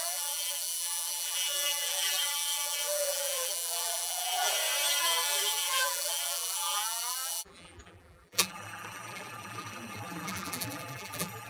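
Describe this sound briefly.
Milling cutter facing the aluminium deck of a Honda PCX crankcase, a whining cut whose pitches slide up and down.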